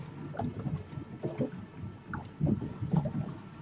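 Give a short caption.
Water slapping and gurgling against a boat's hull in irregular low splashes.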